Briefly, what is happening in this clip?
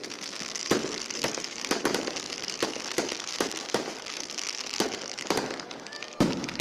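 Fireworks going off.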